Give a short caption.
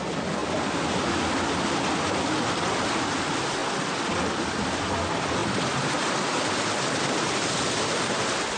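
Seiche waves set off by a distant earthquake surging and sloshing through a narrow rock-walled pool, the water crashing and bouncing off the rock walls.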